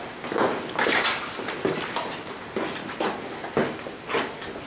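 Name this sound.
compound bow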